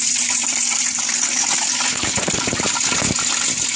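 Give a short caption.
Hot oil in a karahi sizzling steadily with fine crackles, as in deep-frying fish.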